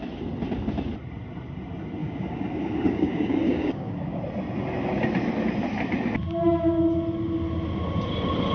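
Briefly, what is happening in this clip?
Trains running past close by, with wheels clattering and rumbling on the rails. The sound changes abruptly several times.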